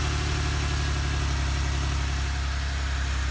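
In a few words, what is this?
car engine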